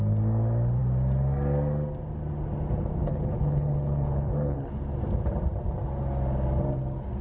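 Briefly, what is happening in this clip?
Saab 9-3 Turbo X's turbocharged 2.8-litre V6 on a nearly straight-piped Krona downpipe and midpipe exhaust, heard from inside the cabin.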